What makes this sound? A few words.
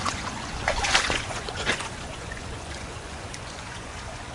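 footsteps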